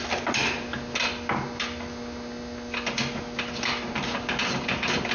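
Irregular metal clicks and clinks of a socket wrench and open-end wrench working the light-bar bracket bolts tight on a golf cart's steel frame, sparse at first and quicker from about halfway in, over a steady low hum.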